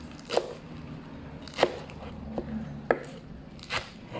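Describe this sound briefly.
Kitchen knife chopping through crisp leafy-green vegetable stalks on a cutting board.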